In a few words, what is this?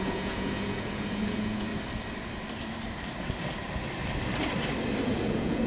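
subway train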